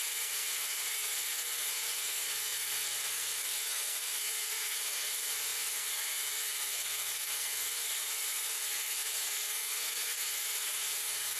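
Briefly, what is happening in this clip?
Belt grinder running steadily, grinding the ends of knife handle scales to an angle that matches the bolsters.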